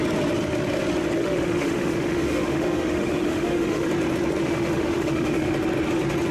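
Engines of a line of vintage motor scooters, Vespas among them, idling and running slowly together in a steady hum.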